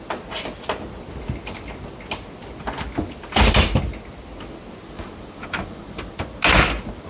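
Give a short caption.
LEGO Technic plastic parts clicking and clattering as they are handled and snapped together by hand: irregular sharp clicks.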